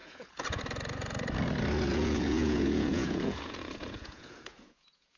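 KTM dirt bike engine revving. It comes in suddenly about half a second in, rises and wavers in pitch through the middle, then dies away and cuts out about four and a half seconds in.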